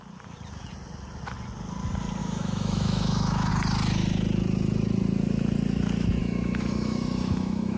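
A motor vehicle passing by: a low engine hum with tyre hiss that grows louder to a peak about three and a half seconds in, then slowly fades.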